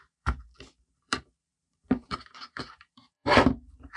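Wires and their connectors rustling, clicking and scraping against a 3D-printed plastic housing as they are fed through and joined by hand. There is a series of short clicks, then a longer, louder scrape about three and a half seconds in.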